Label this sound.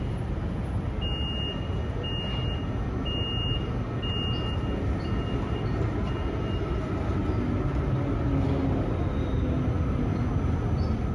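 train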